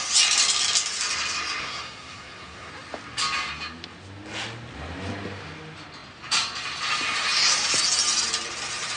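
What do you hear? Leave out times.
Metal clinks and knocks.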